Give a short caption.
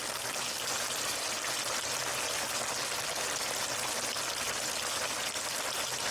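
Pork spare ribs boiling in their cooking liquid until tender: a steady bubbling hiss with a few faint pops.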